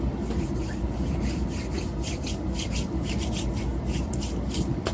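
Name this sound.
hands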